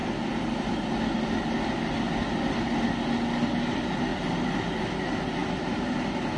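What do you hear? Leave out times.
Indian Railways WDG-3A diesel locomotive's 16-cylinder ALCO 251 engine idling steadily while the locomotive stands still.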